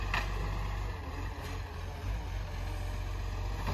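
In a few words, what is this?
garbage truck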